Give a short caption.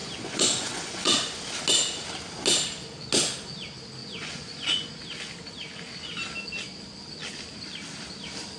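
Hammer blows driving climbing pegs into a tree trunk.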